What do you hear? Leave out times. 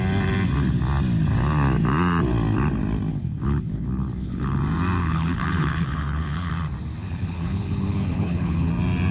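Several pit bike engines racing around a dirt track, revving up and down and overlapping as the bikes accelerate, back off and jump.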